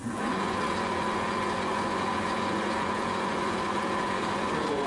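Weiler Matador lathe switched on with a click, its spindle spinning up within a fraction of a second and then running steadily with a low hum and a higher whine. It is running at a slow spindle speed set for drilling a 13 mm hole.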